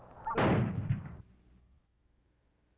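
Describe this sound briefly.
A flock of geese and ducks calling, many short honks and quacks overlapping into a dense chatter.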